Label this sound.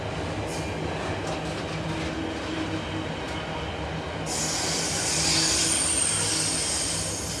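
freight train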